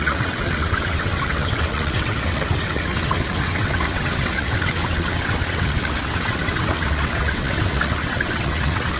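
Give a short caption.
Steady trickling and splashing of running water in a koi pond, with a low steady hum underneath.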